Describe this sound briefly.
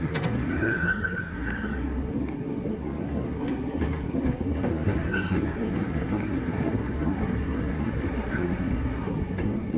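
San Francisco cable car riding downhill on its rails: a steady rumble and rattle from the car and its cable.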